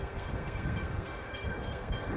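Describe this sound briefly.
Pacific National X37, an EMD 16-645E Roots-blown diesel locomotive running light engine, approaching and passing.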